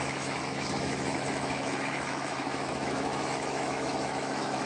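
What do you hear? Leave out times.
Robinson R44 helicopter running on the ground, its piston engine and turning rotor making a loud, steady drone.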